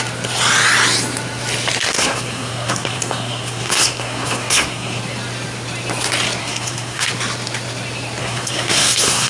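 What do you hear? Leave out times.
Sheets of paper being handled and folded by hand: scattered rustling swishes and small taps and creases, over a steady low hum.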